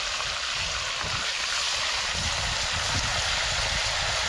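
Fish frying in hot oil in a pan over a wood fire: a steady, dense sizzle, with a low, uneven rumble of wind on the microphone.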